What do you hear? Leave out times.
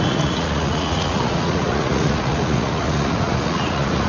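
Steady roadside traffic noise.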